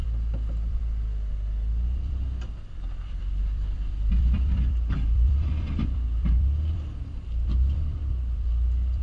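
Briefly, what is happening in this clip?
Jeep Wrangler engine running at low speed as it crawls over large boulders, a deep continuous rumble with a few short knocks along the way.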